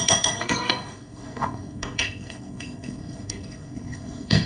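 A spoon tapping several times in quick succession against the rim of a ceramic bowl, knocking grated ginger paste off into a soy-sauce marinade. Two more single clinks follow, one about two seconds in and one near the end.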